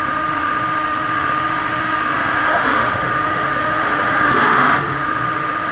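Steady machinery whine in a railway depot, with two short louder rushes about two and a half and four and a half seconds in.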